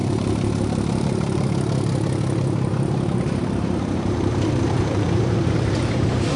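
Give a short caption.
ČKD T478.1 (class 751) diesel-electric locomotive passing under power, its turbocharged K6S310DR diesel engine running with a steady deep note over the rolling noise of the train. Freight wagons roll past after it.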